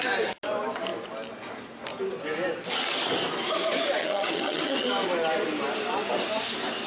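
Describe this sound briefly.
Indistinct chatter of many people in a large hall, over the running of electric Clod Buster-type RC monster trucks driving the course.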